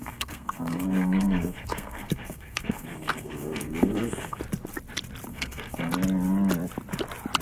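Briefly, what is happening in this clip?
Bulldog licking and smacking its lips with a rapid run of wet clicks.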